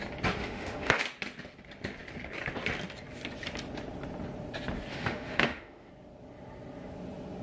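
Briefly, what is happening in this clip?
A string of sharp clicks and knocks, like household objects being handled, over a steady low hum.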